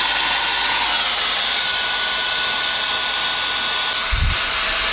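Dyson V7 Motorhead's handheld motor unit running with its cyclone and bin removed: a steady high-pitched whine over a rush of air. A brief low bump about four and a half seconds in.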